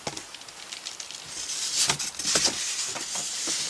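Cardboard box and its packing being handled: scattered clicks and knocks, then a denser rustling and scraping from about one and a half seconds in, as the computer is worked out of the box.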